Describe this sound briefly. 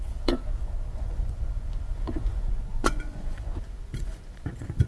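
Food-preparation sounds: a knife cutting into a river eel on a covered table.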